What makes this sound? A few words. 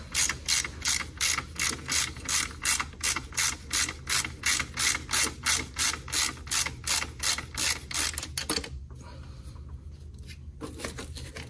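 ratchet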